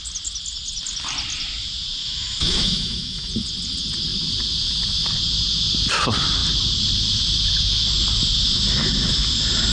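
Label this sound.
insects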